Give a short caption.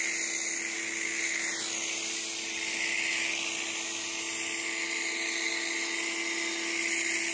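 Pressure washer running while it sprays snow foam through a foam cannon: a steady motor whine over the hiss of the spray.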